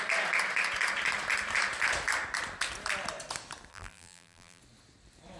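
A congregation clapping together in a steady rhythm, about three claps a second, dying away about three and a half seconds in, with a few voices calling out over it.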